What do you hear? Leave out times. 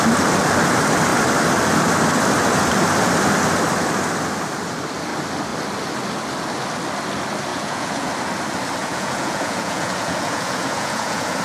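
Steady rush of water in a fast-flowing moorland beck.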